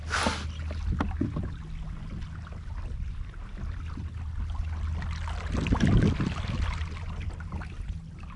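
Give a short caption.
Water lapping and trickling against a kayak hull on calm water, over a steady low rumble.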